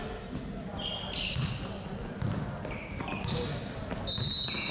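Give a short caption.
Live indoor basketball game in a large, echoing gym: a basketball bouncing on the hardwood court in many sharp knocks, sneakers squeaking, and players calling out.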